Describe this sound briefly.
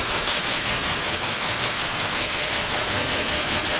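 Shortwave receiver audio of the WWV time-signal station on 10 MHz: steady hiss of band noise with a faint steady tone underneath.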